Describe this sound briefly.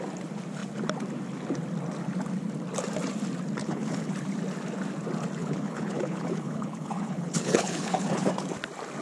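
Steady wash of the sea around rocks with wind noise, a continuous hiss.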